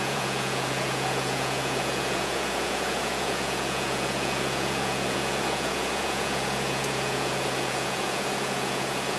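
Lockheed L-188 Electra's four turboprop engines and propellers in cruise, heard in the cockpit as a steady drone with a few constant low hum tones under rushing air.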